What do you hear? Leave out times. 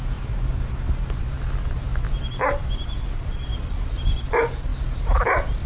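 A dog barking: about a dozen short single barks at uneven gaps.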